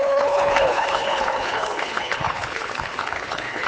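Audience applauding, with a few steady held tones sounding over the clapping for the first couple of seconds; the applause eases off slightly toward the end.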